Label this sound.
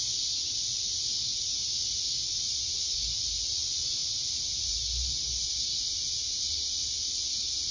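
hiss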